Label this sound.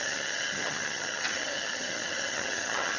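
air hiss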